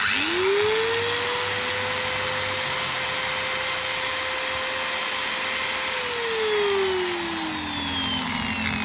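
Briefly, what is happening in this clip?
Electric angle grinder starting the moment it is plugged in even though its on/off switch is set to off: the switch is faulty and no longer cuts the power.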